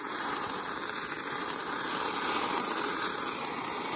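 Aerosol can of whipped cream spraying, a steady hiss that starts suddenly and holds evenly as the cream is piped onto the cup.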